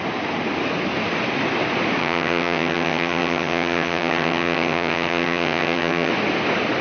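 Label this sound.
water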